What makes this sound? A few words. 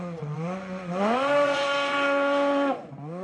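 snowmobile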